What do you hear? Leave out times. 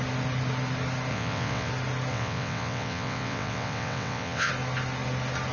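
Steady low electrical hum, as from a running appliance or fan motor.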